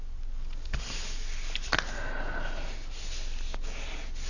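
Hands handling and pressing cardstock flat on a tabletop: soft paper rustling with a few light taps, the sharpest about two seconds in.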